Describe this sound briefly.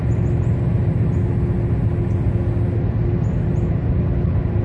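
A large river towboat's diesel engines and propeller wash making a low, steady rumble, with a faint steady hum above it.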